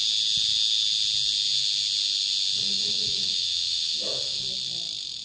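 Vulcain Cricket mechanical alarm wristwatch ringing: a loud, steady, high-pitched buzz from its alarm hammer vibrating against the membrane in the caseback. It fades over the last second or so as the alarm spring runs down, then stops.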